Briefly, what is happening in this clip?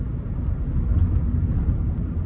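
Steady low rumble of a Rolls-Royce Silver Spirit being driven: engine and road noise at an even cruise.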